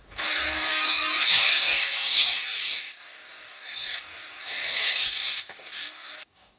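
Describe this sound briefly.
Angle grinder cutting through a metal blind guide rail: a loud hiss from the disc in the metal with a faint whine.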